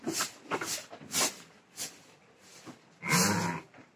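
Sheep snuffling at close range, with a run of short breathy sniffs about twice a second, then a short, low call a little over three seconds in.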